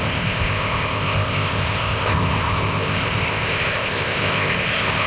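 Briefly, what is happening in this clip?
A telehandler's diesel engine running steadily, a low, even hum that does not rise or fall.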